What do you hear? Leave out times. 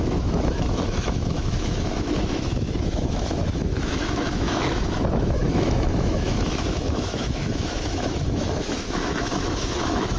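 Loud, steady wind rush buffeting a handheld camera's microphone as the filmer rides down a ski slope at speed, mixed with the hiss of sliding over packed snow.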